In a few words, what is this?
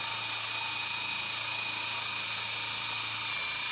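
cordless drill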